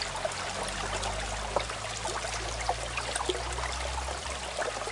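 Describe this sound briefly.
Small rocky stream running steadily over and between stones, a continuous rush and splash of water, with a low rumble under it in places.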